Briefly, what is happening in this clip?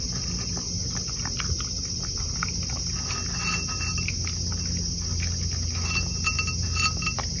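Cat chewing dry kibble from a ceramic bowl: a steady run of small crisp crunches and clicks.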